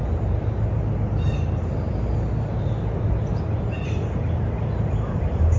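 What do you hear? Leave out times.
Backyard ambience.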